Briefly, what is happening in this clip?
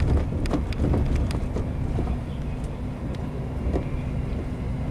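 Cabin noise of a coach bus on the move: a steady engine drone and low road rumble, with frequent short knocks and rattles.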